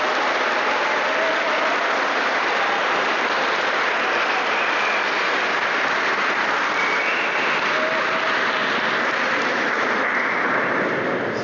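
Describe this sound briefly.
A long, steady round of audience applause: many people clapping together.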